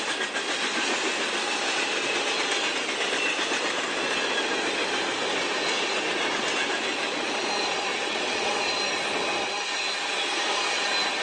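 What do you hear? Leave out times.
Freight train cars rolling past: a steady rumble and clatter of steel wheels on the rails, with thin high wheel squeals above it.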